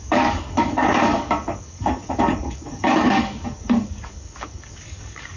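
Camp gear being handled on a folding table: a run of knocks, clanks and rattles, some with a short ring, stopping about three and a half seconds in.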